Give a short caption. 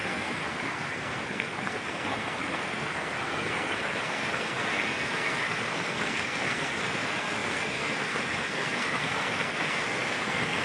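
Loud, steady rush of a muddy flood torrent of water and debris pouring down a channel after a landslide.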